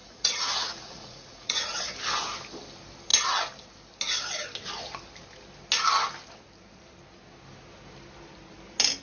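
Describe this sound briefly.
Steel spoon stirring and scraping boiled peas and potatoes through masala in a metal kadhai.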